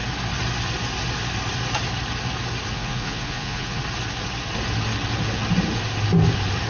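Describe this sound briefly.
Cauliflower sizzling steadily in a frying pan beside a pot on the boil, over a low steady hum.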